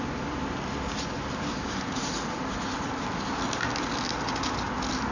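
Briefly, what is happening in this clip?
Paper pages of a spiral-bound sketchbook being turned by hand: soft rustles and light scrapes of paper over a steady low hiss.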